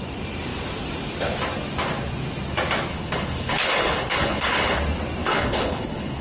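Hand screwdriver turning a screw into an aluminium sliding-door track: a run of irregular metallic scrapes and clicks, loudest about three and a half seconds in.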